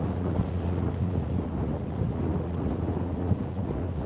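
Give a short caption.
Outboard motor of a 3D Tender Nividic rigid inflatable boat running underway, a steady low engine note under wind on the microphone and water rushing past the hull.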